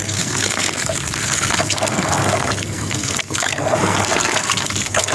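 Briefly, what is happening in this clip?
Dry sand-cement chunks crumbling in the hands, with grit and powder pouring into a basin of water in many small crackles and splashes.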